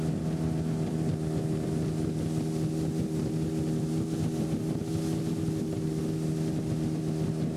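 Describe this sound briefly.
A small motorboat's engine running steadily as the boat cruises, with an even droning hum throughout.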